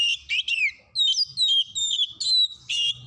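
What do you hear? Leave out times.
Oriental magpie-robin (kacer) singing.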